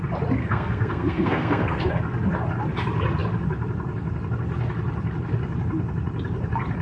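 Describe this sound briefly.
Sea waves washing on the shore.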